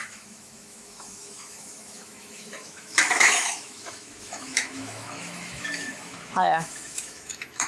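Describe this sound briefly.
Crockery and cutlery clinking and knocking as a barista works the counter: cups, saucers and spoons set down and handled in irregular sharp clinks, over a low steady machine hum.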